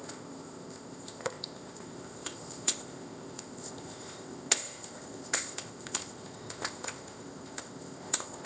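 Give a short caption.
Scattered small metallic clicks and taps of a hand tool on the screws holding a motorcycle's front mudguard as they are undone.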